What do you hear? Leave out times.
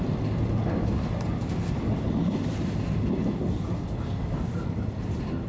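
Interior running noise of a JR West 115 series electric train: a steady rumble of wheels on rail, with a few faint clicks.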